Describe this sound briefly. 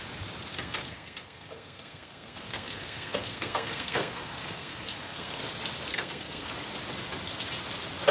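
Hail and rain falling on a concrete driveway.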